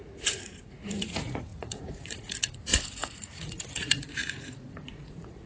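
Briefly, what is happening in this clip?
Close handling noises of gloved fingers on a small die-cast toy car: faint rubbing and crinkly rustles of the glove with small clicks from the car.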